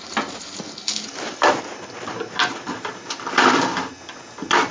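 Kitchen knife and fingers working a garlic clove on a small plastic cutting board: peeling and trimming it gives about five sharp, irregular knocks and clicks, the loudest about three and a half seconds in.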